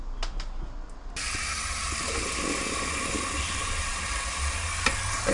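A kitchen tap running hard into a bowl in a steel sink, starting abruptly about a second in, as the parboiled chicken feet are tipped in to be rinsed in cold water. A few sharp knocks of the pan near the end.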